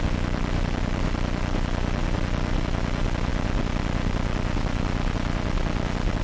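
Steady hiss with a low electrical hum underneath.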